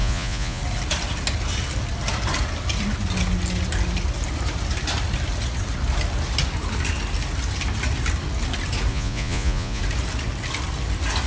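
Volcanic lapilli, small stones and cinders, falling on roofs and a tiled balcony: a dense, irregular pattering of small ticks and clicks over a steady hiss, like a shower of hail or rain.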